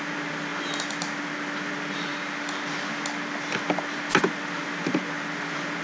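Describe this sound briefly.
Computer mouse clicks and keyboard key presses: a few sharp clicks.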